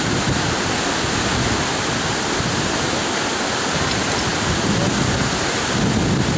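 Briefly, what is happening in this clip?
Wind buffeting the microphone: a loud, steady rushing rumble with no distinct events.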